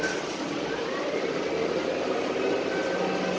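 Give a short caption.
City transit bus in motion, heard from inside the passenger cabin.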